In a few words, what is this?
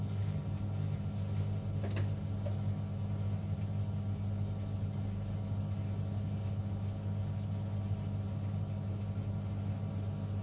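drain pump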